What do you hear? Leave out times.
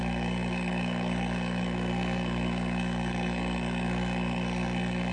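Alpine T2 subwoofer fed straight from a wall outlet, giving a loud, steady low buzz of mains hum while its voice coil overheats and smokes.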